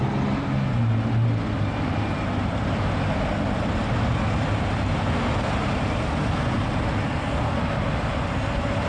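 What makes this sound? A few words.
road traffic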